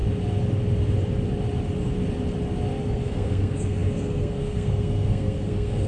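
Steady low rumble of distant engine noise, with a constant hum over it.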